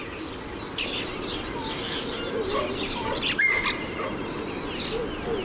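Forest ambience of scattered small bird chirps and calls, with a couple of slightly louder calls about half a second in and again near the middle.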